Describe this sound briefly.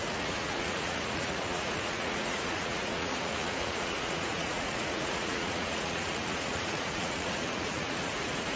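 Loud, steady rush of airflow over the microphone of a camera mounted on the wing of a C42 ultralight in flight.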